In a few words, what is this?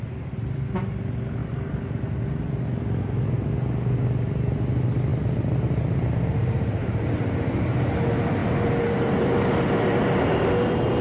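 road traffic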